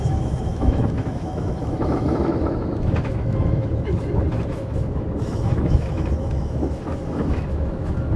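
A moving railway carriage heard from inside the compartment: a steady running rumble with the clatter and knocks of the wheels over the track.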